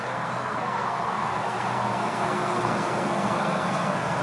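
Steady hiss of highway traffic, swelling a little midway through as a vehicle passes.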